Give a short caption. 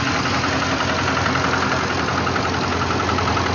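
Ford 6.0 Power Stroke V8 turbodiesel idling steadily.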